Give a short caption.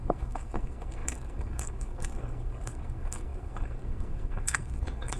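Close-up eating sounds: chewing with small wet clicks and smacks scattered through.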